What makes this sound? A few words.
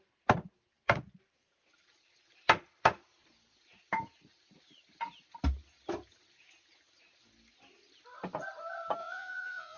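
mallet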